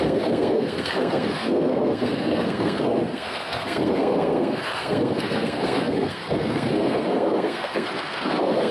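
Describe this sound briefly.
Rushing water and a rider sliding down a fibreglass body slide, loud and surging through the turns.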